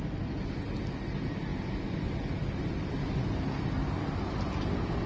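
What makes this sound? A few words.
cat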